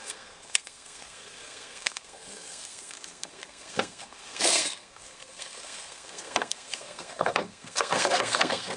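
Handling sounds while a stock tank heater's cord is fed through the drain hole of a plastic stock tank: a few light knocks and clicks on the plastic, a short rush of noise about halfway, and busier rustling and rubbing near the end.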